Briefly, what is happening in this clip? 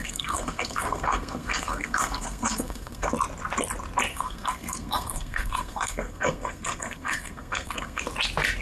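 Close-miked eating sounds: chewing, with a dense, irregular run of quick mouth clicks and lip smacks.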